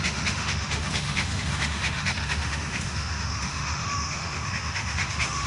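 A small terrier-type dog panting rapidly, a quick run of short breaths that eases somewhat about halfway through, over a steady low rumble.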